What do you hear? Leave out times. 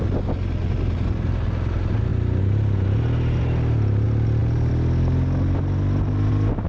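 BMW R1200RT's boxer-twin engine running on the move, its pitch rising and falling several times as the bike speeds up and slows.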